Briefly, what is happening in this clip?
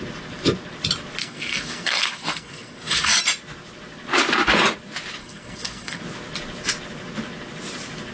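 Metal screwdriver bits clinking and rattling together as they are picked out of their holder.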